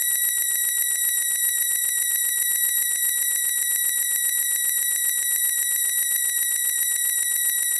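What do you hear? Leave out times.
A boy's high-pitched squeal, held at one unchanging pitch with its overtones and never breaking, stretched out as a seamless loop.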